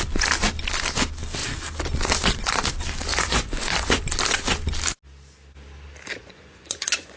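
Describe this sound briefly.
Slime being squeezed and kneaded by hand.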